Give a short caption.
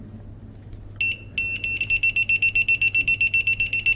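Non-contact electrical voltage tester beeping.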